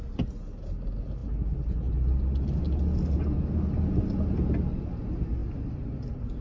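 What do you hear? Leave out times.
Pickup truck driving slowly, its engine and road rumble heard from inside the cab as a steady low drone.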